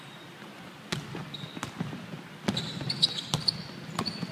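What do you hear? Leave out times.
Basketball game on a wooden indoor court: the ball bouncing on the hardwood floor again and again, sneakers squeaking as players cut, and players calling out now and then.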